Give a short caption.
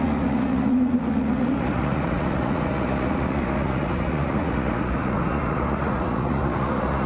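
Steady, loud engine noise from an airport apron with a low rumble and a faint high whine, the kind made by jet airliners taxiing nearby.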